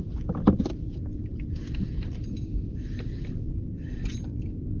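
A steady low rumble under a few sharp clicks and knocks in the first second, then several short rustling bursts: an angler handling fishing line and tackle in a small boat.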